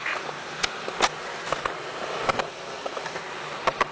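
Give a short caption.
Skateboard wheels rolling over concrete at close range, loud and continuous, with frequent clacks and knocks from the boards.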